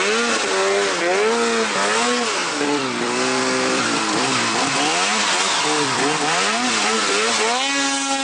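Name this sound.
snowmobile engine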